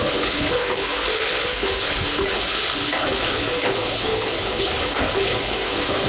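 Chopped onions frying in hot oil in a stainless steel pot, sizzling steadily as they soften, while a stirring utensil knocks against the pot with sharp clicks about once a second.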